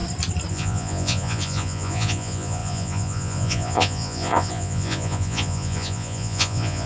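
Crickets chirping steadily at night over a low hum, with scattered sharp clicks and smacks of people eating by hand. The two loudest clicks come about three and a half seconds in.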